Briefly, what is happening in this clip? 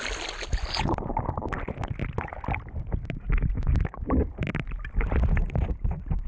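Water splashing and sloshing against a surfboard and an action camera at the waterline as the board is paddled through small waves, with a gurgling rumble.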